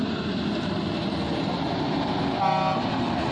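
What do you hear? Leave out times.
Loaded dump truck driving along a dirt haul road, a steady engine and tyre rumble.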